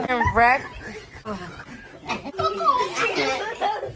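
Excited voices squealing and laughing, with a sharp rising squeal about half a second in, then fast chatter.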